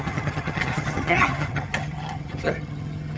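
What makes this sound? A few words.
motorcycle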